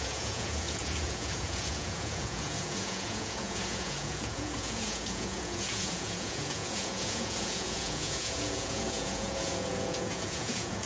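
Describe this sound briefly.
Steady background noise with a wavering low mechanical hum, which the cook calls background noise, and a few light clicks from a basting brush working against a small metal sauce pot.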